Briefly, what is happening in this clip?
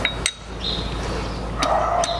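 Irregular sharp metal clinks and knocks of a socket wrench and extension bar against the connecting-rod cap bolts and crankcase of a Peugeot engine, as the rod bearing caps are loosened.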